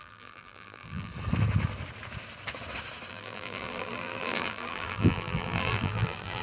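Small electric motor and drivetrain of an RC rock crawler whining as it climbs rock, with low rumbling bumps about one and a half seconds in and again near the end, and a sharp click around two and a half seconds in.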